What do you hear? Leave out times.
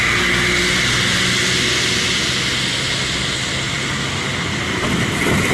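Traffic driving through floodwater on a wet road: a steady hiss of tyres and spray.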